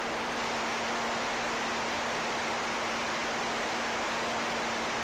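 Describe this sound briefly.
Parkzone Radian RC glider's electric motor and propeller running at full power during the climb, a steady hum under a loud rush of air on the onboard camera.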